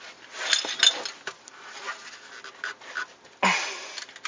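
A man breathing hard and grunting with effort, twice, as he heaves on a breaker bar to break loose a rusted brake caliper bolt, with a couple of light metallic clicks from the tool.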